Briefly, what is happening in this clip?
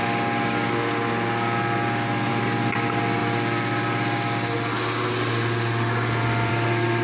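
Hydraulic power unit of a four-column hydraulic press running, a steady machine hum and whine made of several held tones.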